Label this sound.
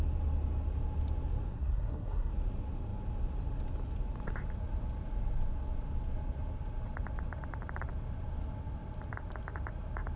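car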